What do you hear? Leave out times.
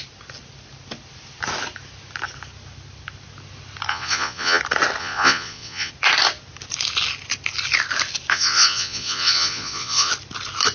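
Hands stretching and squishing sticky slime mixed with glitter and sequins: irregular wet crackles, pops and crunches.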